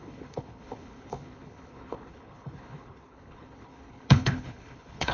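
Kitchen clatter of utensils and dishes while pasta is being served: scattered light clicks and taps, a sharp knock about four and a half seconds in, and another short clatter just after.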